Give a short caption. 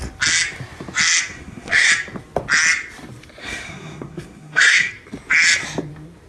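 iPhone alarm playing a duck-quack tone.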